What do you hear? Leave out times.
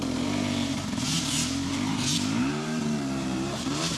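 Enduro dirt bike engine revving and easing off repeatedly, its pitch rising and falling.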